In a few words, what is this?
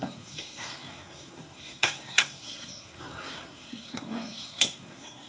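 ladle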